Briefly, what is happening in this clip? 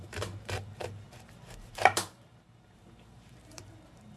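Knife slicing charred kernels off a grilled corn cob on a wooden cutting board: irregular sharp clicks and taps of the blade and falling kernels.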